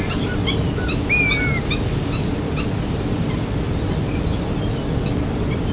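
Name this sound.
birds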